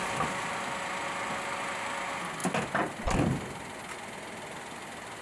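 A car door being closed: a faint click just under half a second in, two small knocks about two and a half seconds in, then the solid thump of the door shutting about half a second later. A steady hiss sits underneath.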